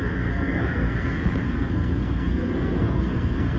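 Steady low hum and rumble of running shop machinery.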